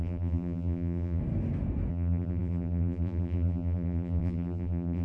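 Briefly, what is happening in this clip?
Steady low rumble of room background noise, with a few faint clicks.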